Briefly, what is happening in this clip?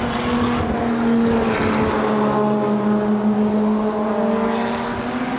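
Historic racing cars' engines passing one after another through a corner, with a string of engine notes dropping off and climbing again as the drivers lift, change gear and accelerate.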